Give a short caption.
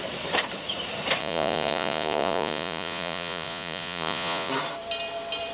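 English Electric electric multiple unit Dm 27 passing close on jointed track.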